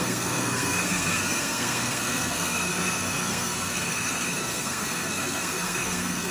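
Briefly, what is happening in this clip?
DCM PDG 5-3AF rotary punch and die grinder running under power: a steady electric motor hum and whine with a hiss.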